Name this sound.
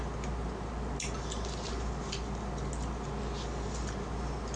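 cake knife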